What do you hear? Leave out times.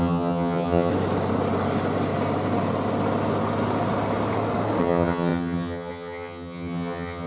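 Diesel engine of a heavy truck loaded with an excavator, running steadily under load as it climbs a steep hill.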